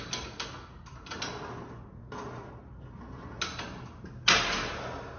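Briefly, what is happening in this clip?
Gym exercise equipment clanking: a string of irregular knocks and scrapes.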